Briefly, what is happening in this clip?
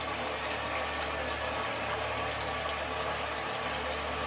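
Water running from a 50-gallon electric water heater's drain valve and splashing onto a concrete floor as the tank is flushed of sediment.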